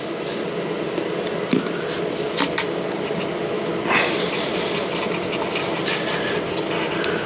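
A wooden stirring stick scraping and tapping around a small plastic cup while silica filler is mixed into epoxy to thicken it, over a steady background hum. A sharp tap about one and a half seconds in is the loudest sound, and a longer run of scraping starts about four seconds in.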